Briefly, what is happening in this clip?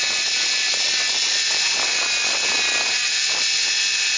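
Homemade scroll saw running while cutting wood: a steady high-pitched mechanical whine with a fast rattle from the reciprocating blade mechanism.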